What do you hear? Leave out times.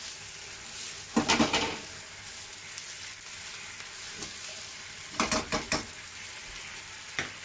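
Rice frying in a pan with a steady sizzle while liquid cooks off, broken by occasional knocks and scrapes of a utensil against the pan as the rice is stirred.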